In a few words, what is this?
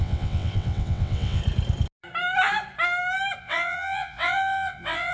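puppy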